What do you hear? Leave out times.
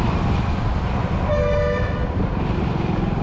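Road traffic with a steady vehicle rumble.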